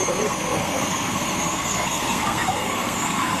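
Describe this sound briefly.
A Bell 505 helicopter's Safran Arrius 2R turboshaft spooling up on the ground. Its high turbine whine rises steadily in pitch while the main rotor speeds up.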